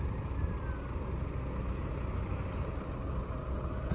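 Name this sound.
siren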